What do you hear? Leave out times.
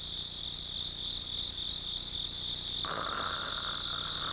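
Crickets chirping in a steady, high, fast-pulsing trill.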